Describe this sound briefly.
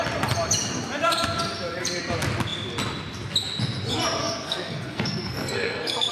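Basketball game sounds in a large echoing gym: a ball bouncing on the hardwood court, short high sneaker squeaks, and players' indistinct voices calling out.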